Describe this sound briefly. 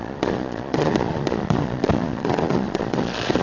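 Aerial fireworks display.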